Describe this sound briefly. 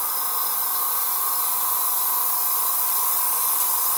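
Compressed air hissing steadily from the air supply into a small home-made oscillating (wobbler) engine.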